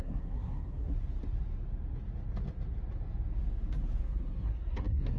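Ice cubes being chewed and crunched, over a steady low rumble of a car's cabin with the engine running. A faint wavering tone sounds at the start and again near the end.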